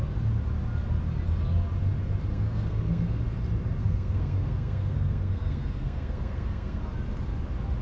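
Steady low rumble of wind buffeting the microphone of a camera carried on a moving bicycle.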